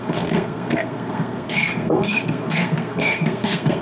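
Metal door stop being twisted by hand on its mounted base: a run of short scraping strokes, some with a brief squeak, about two a second.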